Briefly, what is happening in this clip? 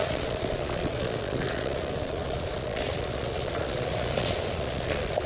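Freezing rain falling on ice-coated trees and ground: a steady crackling hiss with scattered small ticks.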